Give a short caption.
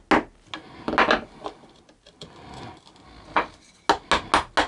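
A wood chisel chopping down into plywood to cut out a recess.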